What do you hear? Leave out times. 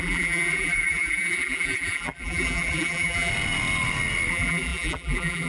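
1986 Honda CR250R's 250 cc single-cylinder two-stroke engine racing around a motocross track, heard from a camera worn by the rider. The engine note rises and falls with the throttle, with brief dips a few times as the throttle is shut.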